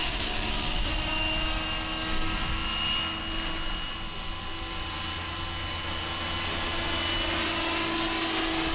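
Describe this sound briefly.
Electric-powered radio-controlled scale model of an Aérospatiale SA-315B Lama helicopter in flight.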